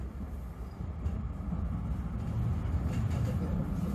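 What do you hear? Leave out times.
Duewag M8C high-floor tram running along the street, heard from inside the passenger compartment: a low rumble from its running gear and traction equipment that grows steadily louder.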